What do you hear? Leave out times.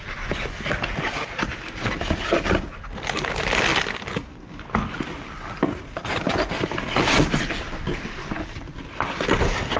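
Paper manuals and plastic packaging rustling and crinkling as they are handled and pulled from a cardboard box, with irregular crackles and sharp ticks.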